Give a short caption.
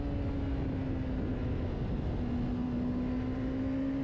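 Honda CBR600RR's inline-four engine revving hard under way.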